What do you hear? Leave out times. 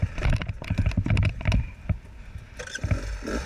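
Dirt bike engine running at low revs while descending a steep rocky track, with frequent knocks and clatter from the wheels and suspension striking rocks.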